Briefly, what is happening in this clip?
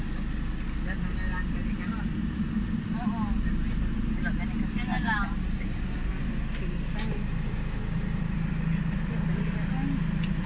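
Steady low engine and road rumble heard from inside a moving passenger vehicle, with faint, indistinct voices over it.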